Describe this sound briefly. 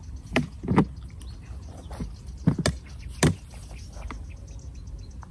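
A series of about seven knocks and thuds from handling a plastic fishing seat box and sitting down on it, over a steady low rumble.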